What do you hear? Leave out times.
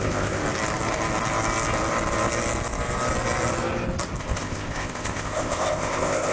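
Mazda 13B peripheral-port rotary engine running under load on the road, its revs rising and falling.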